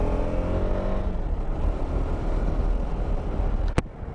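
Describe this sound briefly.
Motorcycle engine running under way, with heavy wind rumble on the microphone.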